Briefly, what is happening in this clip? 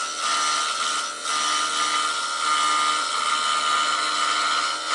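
Scroll saw running steadily, its reciprocating blade cutting through a wooden panel.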